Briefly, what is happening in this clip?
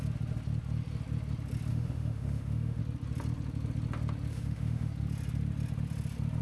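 Turbocharged Mazda Miata NB four-cylinder engine idling steadily, warming up shortly after a cold start.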